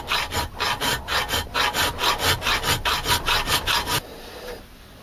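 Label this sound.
file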